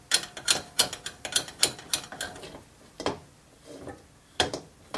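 Irregular metallic clicks and clinks of valve springs, retainers and keepers being handled during cylinder head assembly, thicker in the first couple of seconds, with a few louder clacks later on.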